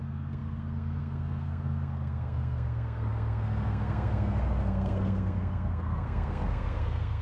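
Road traffic driving past: a low engine hum with tyre noise that swells as a pickup truck goes by around the middle.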